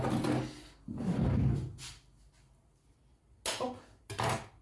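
A kitchen drawer being opened and pushed shut, with its contents rattling, twice in the first two seconds. Near the end come two short, sharp taps.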